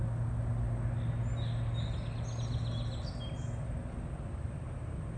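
Steady low drone of a distant engine, dropping off about three seconds in. A small bird gives a quick rapid trill in the middle.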